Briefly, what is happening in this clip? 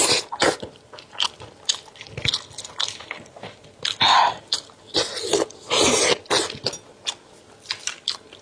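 Close-miked wet chewing and mouth smacks of spicy braised sheep's head meat.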